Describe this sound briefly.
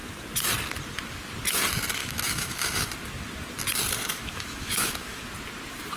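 Ferrocerium rod scraped with a steel striker.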